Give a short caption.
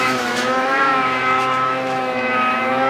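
Snowmobile engine running at a steady, slightly wavering pitch.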